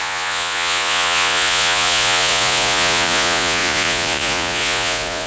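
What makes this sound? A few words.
jet aircraft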